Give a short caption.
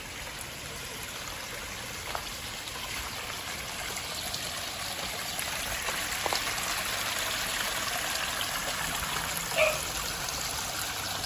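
Small backyard koi-pond waterfall trickling and splashing over rocks in a steady stream, growing slightly louder.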